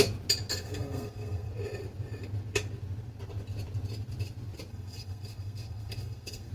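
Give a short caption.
Small metallic clicks and taps of a long screwdriver working the check valve back into a Petromax 829 kerosene lantern's pump.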